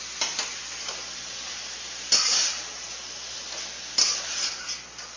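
Shrimp and vegetables sizzling in a hot wok while a metal ladle and spatula stir and toss them, with a steady frying hiss broken by about four sharp scrapes and sizzle bursts as the food is turned.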